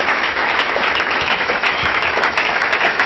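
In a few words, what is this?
applause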